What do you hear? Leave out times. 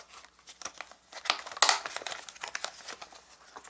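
Clear plastic packaging and a paperboard box being handled and opened.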